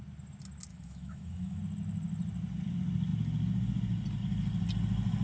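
A motor vehicle's engine running with a low, steady hum that grows louder over the first few seconds. A faint high insect-like trill and a few small clicks sit over it.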